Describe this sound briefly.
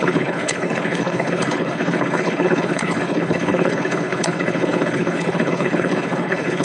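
Steady background hum made of several steady tones, with a few sharp clicks of a computer mouse as objects are selected and moved.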